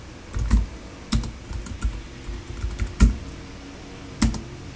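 Typing on a computer keyboard: irregular keystrokes, with a few sharper, louder key strikes standing out among them.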